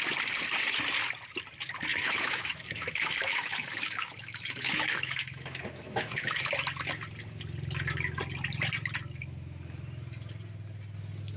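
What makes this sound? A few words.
fish splashing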